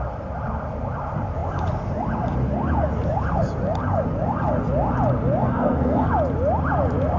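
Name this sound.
siren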